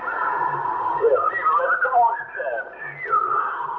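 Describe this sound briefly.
Voices of other CB stations received in AM on channel 6 (27.025 MHz) through the Yaesu FT-450AT transceiver's speaker: thin, narrow-band radio speech over band noise.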